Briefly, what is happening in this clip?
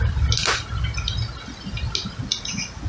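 Cat chewing dry kibble, heard close up: irregular sharp crunching clicks.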